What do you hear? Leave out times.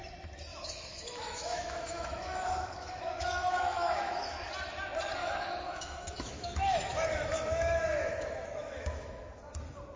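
Basketballs bouncing on a hardwood court in a large, echoing arena, many quick thuds overlapping, with players' voices calling out over them.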